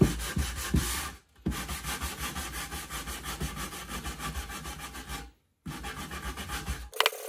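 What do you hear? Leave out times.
Hand abrading of a walnut tray's edges: quick back-and-forth scraping strokes on the wood.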